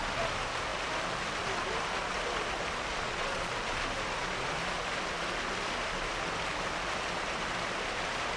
Burjasot, Valencia, España - Plaza/fuente/niños
Plaza/fuente/niños